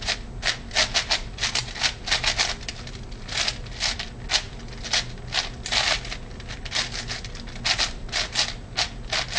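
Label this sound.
puzzle cube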